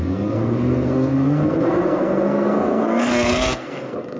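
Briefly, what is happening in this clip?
Modified Ford Mustang Shelby GT500's supercharged V8 accelerating hard, its revs climbing again and again with abrupt breaks between the climbs.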